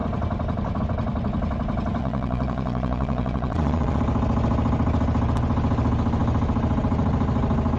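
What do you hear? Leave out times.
The engine of a small motorized outrigger boat (bangka) running steadily while under way.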